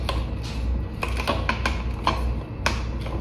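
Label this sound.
PVC pipe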